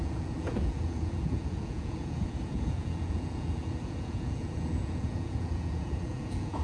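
Electric train of the Uetliberg railway running, a steady low rumble with a couple of faint clicks.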